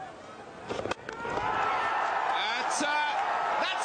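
A cricket bat strikes the ball with a sharp crack about a second in, and the stadium crowd then cheers loudly and steadily as the big hit goes out of the ground.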